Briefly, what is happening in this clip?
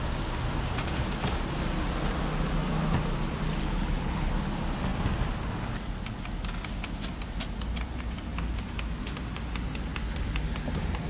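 Road traffic running steadily beside a fruit cart.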